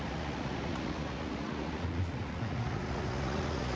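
Steady road traffic noise from cars passing on a busy city boulevard, with a low engine hum that grows stronger about halfway through.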